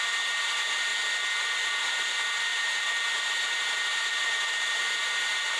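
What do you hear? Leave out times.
LaserPecker 2 portable laser engraver running as it engraves lettering into leather: a steady high whine over a hiss.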